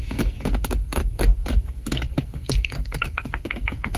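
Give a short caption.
Long fingernails tapping and scratching on the leather interior of a Ford Mustang: first on the centre console armrest, later on the seat's headrest and seat back. Sharp separate taps mix with runs of quick scratching strokes.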